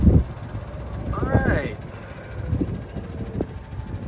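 Steady low rumble of a golf cart in motion, with wind buffeting the microphone, loudest in the first half second.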